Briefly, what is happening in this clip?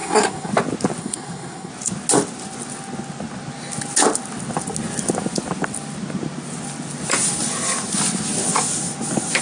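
Gloved hands handling aluminium foil on a wooden table: scattered crinkles, taps and knocks.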